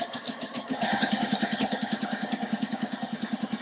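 Juki sewing machine stitching a straight seam in a fast, even rhythm of stitches, a little louder from about a second in. It is sewing two rows of quilt squares together all the way to the end of the seam.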